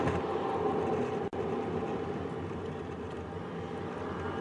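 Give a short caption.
Car's own driving noise heard from inside the cabin.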